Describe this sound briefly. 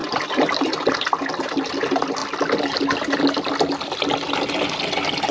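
Oily bilge water gushing through a funnel into a large plastic bottle, gurgling and bubbling as the bottle fills.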